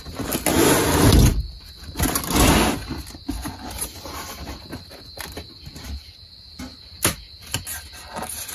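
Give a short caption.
Paper and cardboard packing being handled: sheets rustling and booklet pages being turned over the open fan box, in irregular bursts with short quiet gaps.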